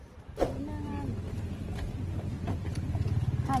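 Car engine and road noise heard from inside the cabin: a steady low rumble that starts with a cut about half a second in.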